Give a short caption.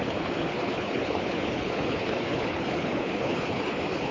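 Steady rushing of a fast-flowing river running over rocks.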